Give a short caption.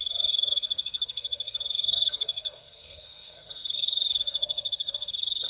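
Night insect chorus: crickets trilling steadily.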